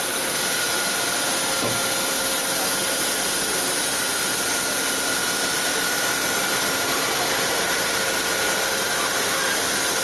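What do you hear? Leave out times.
Steady whirring running noise of an Ikegai NB130P CNC horizontal boring mill, a broad hiss with a faint constant high whine underneath.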